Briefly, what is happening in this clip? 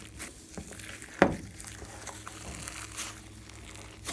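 Hands squishing and kneading glossy slime mixed with clay, glitter and foam beads, giving many sharp sticky clicks and crackling pops.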